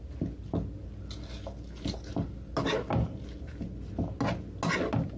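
Slotted metal spoon scraping and tapping against a nonstick skillet while stirring raw ground beef with chopped onion and green pepper: soft, irregular scrapes and clicks, with a few sharper knocks in the second half.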